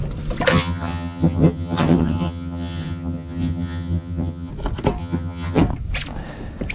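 Irregular knocks and clicks of fishing gear being handled on a boat deck: hooking a live baitfish and picking up a spinning rod. Under them is a steady low rumble of wind and water against the hull, with the loudest knock about five and a half seconds in.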